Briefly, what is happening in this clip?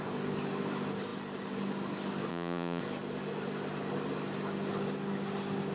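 FİMAK spice crusher and its electric-motor-driven suction blower running steadily: a loud, even machine hum with several held tones over a rushing noise.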